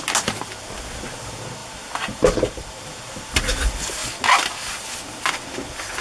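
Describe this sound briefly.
Cotton fabric scraps being rummaged and laid on a cutting mat: irregular rustles and soft knocks.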